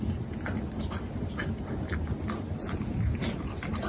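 Kooikerhondje puppy gnawing a chew treat held between its paws: faint, irregular clicks and crunches of teeth on the treat.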